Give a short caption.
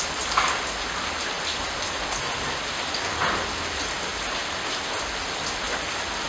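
Steady rain falling on shrub leaves, an even hiss with scattered louder drop ticks.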